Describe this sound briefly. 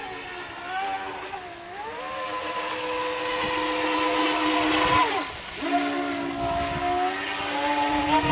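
Feilun FT011 RC speedboat's brushless motor whining at speed, with water hissing off the hull.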